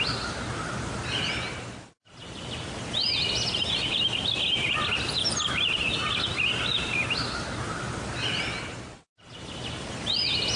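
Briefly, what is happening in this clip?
Birds singing, with rapid chirps and twittering over a soft hiss.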